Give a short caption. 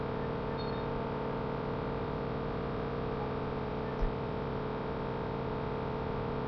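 Steady electrical hum made of several fixed pitched tones, with a few faint clicks and ticks scattered through it.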